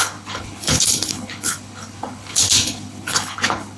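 Garlic cloves crushed under a kitchen knife on a plastic cutting board: several sharp knocks and crunches at irregular intervals.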